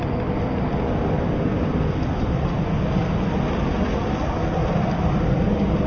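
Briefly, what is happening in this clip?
Wind rushing steadily over the microphone, a constant low rush with no breaks.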